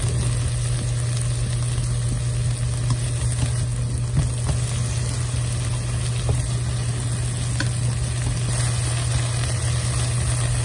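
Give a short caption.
Sliced garlic, green onion and shrimp frying in oil in a pan, a steady sizzle with chopsticks stirring.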